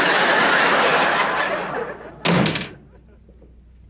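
Studio audience laughing, fading over about two seconds, then a single door slam about two and a half seconds in.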